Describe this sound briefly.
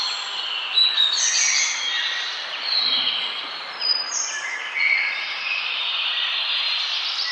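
Many birds calling and chirping at once in a dense, overlapping chorus of high chirps and calls.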